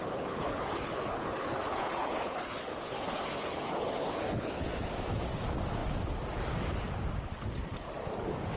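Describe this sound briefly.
Surf breaking and washing up the beach, with wind buffeting the microphone.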